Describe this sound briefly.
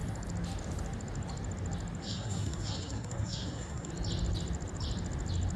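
Insects chirping.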